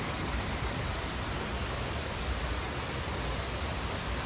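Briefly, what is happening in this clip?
A fast-flowing stream rushing over small cascades: a loud, steady rush of water.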